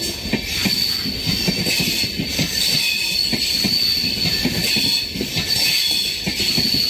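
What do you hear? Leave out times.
Passenger train coaches rolling past: a constant rapid clatter of steel wheels on the track, with a steady high-pitched wheel squeal over it.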